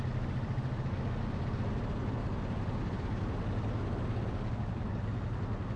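ATV engine running steadily, with a low, even pitch that does not change.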